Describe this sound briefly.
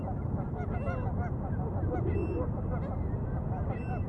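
A flock of geese honking, many short calls overlapping one another without a break, over a steady low rumble.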